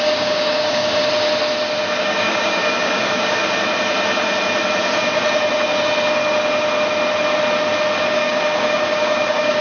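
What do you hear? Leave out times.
Metal lathe running at a constant speed with a steady whine, its carbide-insert tool turning an aluminium engine spacer.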